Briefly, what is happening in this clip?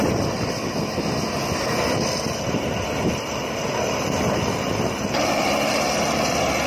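Diesel engines of several hydraulic excavators, a Hitachi wheeled excavator among them, running steadily under load as they dig mud and load dump trucks.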